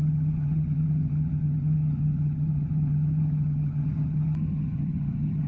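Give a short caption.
Engine and pusher propeller of a weight-shift microlight trike running steadily in cruise flight, a loud even drone, with wind rushing over the open cockpit.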